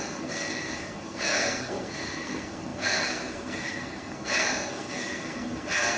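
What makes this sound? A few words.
breathing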